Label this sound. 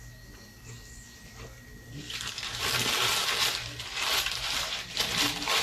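paper wrapper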